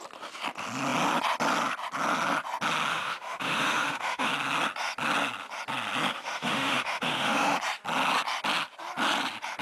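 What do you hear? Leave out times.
Scottish Terrier growling in rough, rapid pulses while tugging at a plush toy: play growling during a game of tug-of-war.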